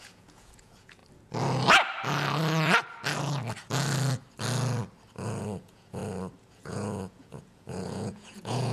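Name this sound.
dog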